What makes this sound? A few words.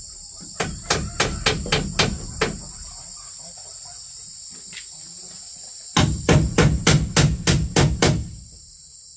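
knocking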